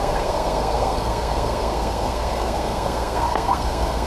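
Hunting hounds baying faintly in the distance as they run a trail through the woods, with one short sharp sound about three and a half seconds in.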